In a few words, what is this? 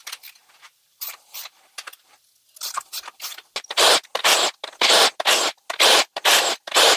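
impact wrench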